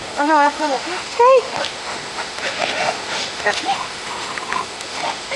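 A small Pomeranian-type dog giving two short, high whining calls that rise and fall in pitch, the second and louder a little under one and a half seconds in.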